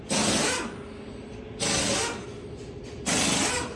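Compressed air hissing in three short bursts, each about half a second long and about a second and a half apart.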